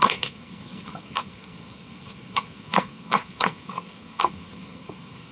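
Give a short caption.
Wood fire crackling: about ten sharp, irregular pops over a very quiet background.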